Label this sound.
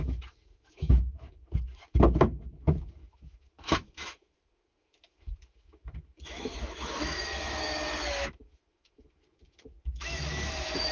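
cordless drill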